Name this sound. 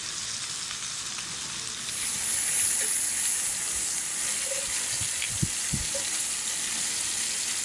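frying pan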